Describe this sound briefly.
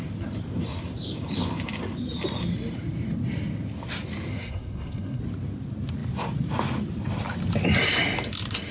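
Ratchet and quarter-inch hex socket working a motorcycle's transmission drain plug loose.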